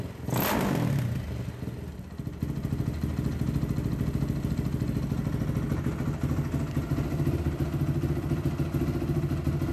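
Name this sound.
motorcycle engine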